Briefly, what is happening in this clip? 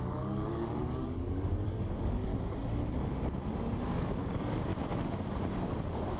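Motorcycle engine running under way with wind rush on the microphone, its pitch easing off and building again through the hairpin bends.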